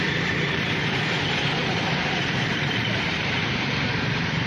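Steady low drone of a running motor engine, easing off slightly toward the end.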